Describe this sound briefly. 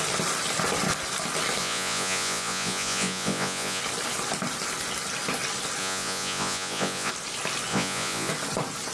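Butterflied milkfish (dinaing na bangus) frying in hot oil in a pan, a continuous sizzle with many small crackling pops.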